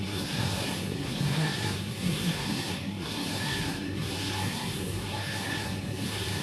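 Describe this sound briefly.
UV flatbed printer running a print job: the print-head carriage shuttles back and forth.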